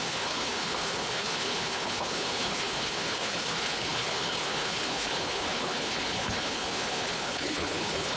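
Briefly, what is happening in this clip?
Curry sizzling and simmering in an aluminium pot on a gas hob, with a wooden spoon stirring and knocking now and then against the pot.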